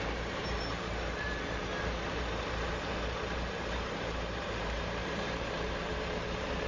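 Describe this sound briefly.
Four-cylinder turbo diesel engine running steadily.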